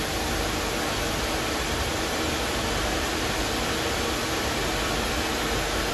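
Hanwha XP12S CNC Swiss-type lathe running: a steady, even hiss with a faint low hum underneath.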